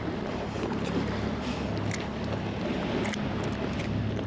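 Outboard engine of a police patrol boat running steadily as a low hum, under wind on the microphone and water against the kayak. Two short sharp clicks come through, one just before two seconds in and one about three seconds in.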